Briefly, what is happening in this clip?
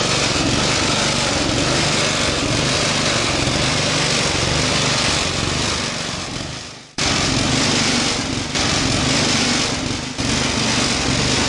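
GT-14 garden tractor's small engine running steadily as the tractor is driven.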